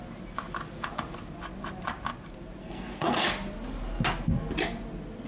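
Small repair tools clicking and tapping against a smartphone's frame and tiny screws: a run of light, separate metallic clicks, with a louder short clatter about three seconds in as the phone is handled.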